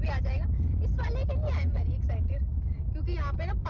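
Voices talking over the steady low rumble of engine and tyres, heard from inside the cabin of a moving Maruti Suzuki S-Cross.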